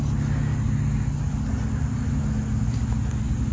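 Steady low engine hum in the background, running without change.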